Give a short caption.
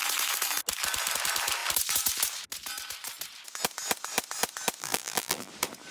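Gunfire: single shots and fast strings of shots, with steel targets ringing when hit.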